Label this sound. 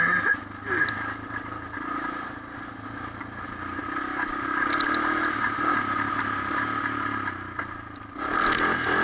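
ATV engine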